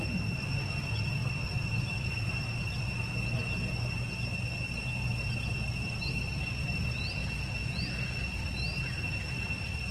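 Insects droning steadily in two high, unbroken tones over a low rumble. From about six seconds in, short rising chirps come roughly once a second.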